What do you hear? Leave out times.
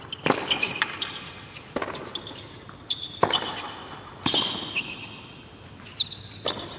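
Tennis rally on a hard court.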